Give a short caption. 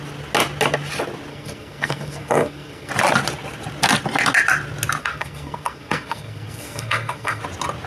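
Small hard-plastic toy dishes, cups and play food clicking and clattering against each other as hands sort through a pile of them.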